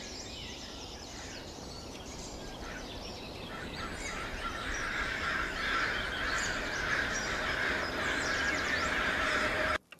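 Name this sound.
birds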